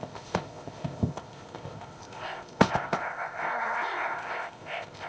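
Newborn puppy squealing: a short cry a little over two seconds in, then a longer wavering squeal about a second later. Wet clicking smacks from the mother dog licking it.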